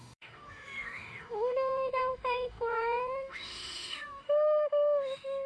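Black-and-white domestic cat meowing loudly and insistently, a string of about eight drawn-out, wavering meows in quick succession, one of them breathy and hissing near the middle.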